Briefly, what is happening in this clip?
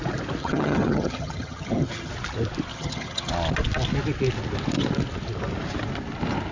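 Sea water sloshing around a small foam boat and a concrete pillar, with wind buffeting the microphone. Scattered knocks, clicks and scrapes come from hand work on the pillar's shell-crusted surface at the waterline.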